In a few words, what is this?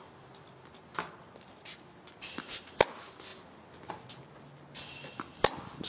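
tennis racket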